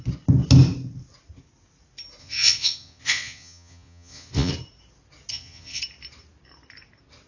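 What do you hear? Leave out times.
Steel axle, spacers and bearing housing of a motorcycle rear wheel being handled, knocking and clinking against each other in a series of separate knocks.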